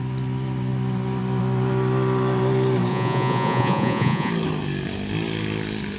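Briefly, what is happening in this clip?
Small side-by-side UTV engine running, holding a steady pitch.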